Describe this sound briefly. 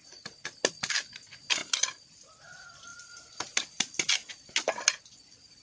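Machete splitting bamboo into thin slats.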